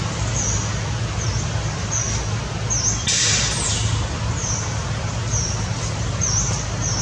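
Outdoor ambience with a small high chirp repeating about once every second over a steady low hum. About three seconds in comes one brief, loud rustling burst.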